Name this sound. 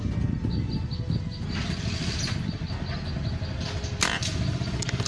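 engine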